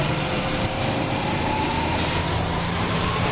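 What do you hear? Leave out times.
Detroit Diesel 6V92TA two-stroke V6 diesel in a 1985 GMC RTS transit bus, idling steadily.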